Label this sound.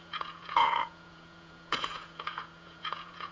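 parrot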